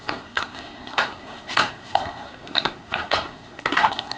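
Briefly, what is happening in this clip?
A spoon stirring spice-topped pickle water in a plastic jar, knocking and scraping against the jar's sides in irregular clicks.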